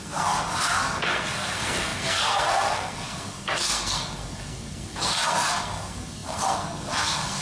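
Palms sliding a pasted vinyl wallpaper strip across the wall to butt its edge against the previous strip. It makes a series of short papery swishes, about ten, with pauses between them.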